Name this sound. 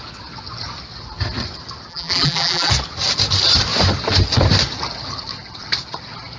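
insulation board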